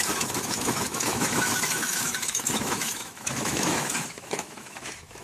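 Lump charcoal poured from a paper bag into a wire charcoal basket in a ceramic grill: a dense rattling clatter of chunks tumbling and knocking together. It thins to a few separate knocks after about three and a half seconds.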